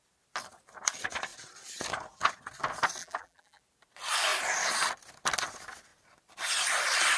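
A freshly sharpened Medford Slim Midi blade slicing through a sheet of lined paper. A run of short, scratchy cuts is followed by two long, smooth slicing strokes, about four and six and a half seconds in. The cuts run cleanly, the sign of a very sharp edge.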